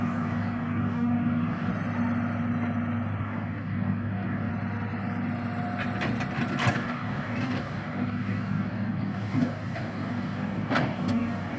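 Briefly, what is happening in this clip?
Diesel engine of a Solar 130W wheeled excavator running steadily as it digs, swings and dumps soil into a tractor trolley. A few sharp knocks come through.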